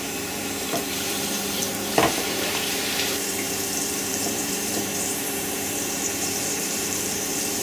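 Compressed air from a paintball HPA tank hissing out of leaks in a pressurised 3D-printed part, turning into a sharper, higher hiss about three seconds in. A few light clicks. The leak comes through the printed plastic itself, not only past the O-rings.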